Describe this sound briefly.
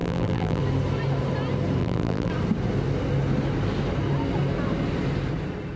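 Container freight train wagons rolling past at close range.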